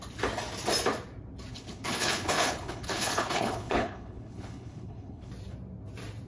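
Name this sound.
water tap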